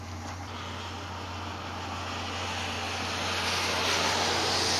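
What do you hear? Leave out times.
Steady low engine hum with a steady higher tone above it, like a diesel idling.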